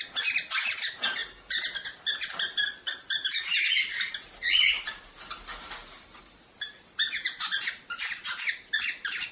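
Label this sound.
cockatiel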